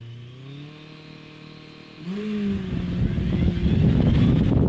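2011 Kawasaki Z1000SX's inline-four engine held at steady revs, then launched hard from a standstill about two seconds in. The engine note jumps and holds while wind noise on the microphone rises quickly as the bike gathers speed.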